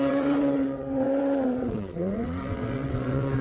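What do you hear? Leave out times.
Lynx snowmobile engine with a 146-inch track, revved up and down over and over as it works through deep powder, the pitch dropping and climbing with each burst of throttle.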